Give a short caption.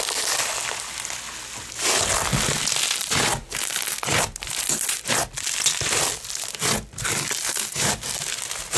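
Overactivated clear glue snow fizz slime (Slime Obsidian's Galaxy Fizz) being squished and stretched by hand, giving dense crackling sizzles and many bubble pops.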